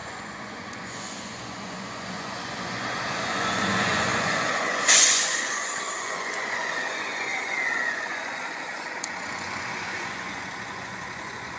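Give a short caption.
Articulated hybrid-electric transit bus driving past and pulling away, its drive running steadily with faint whining tones that slide in pitch.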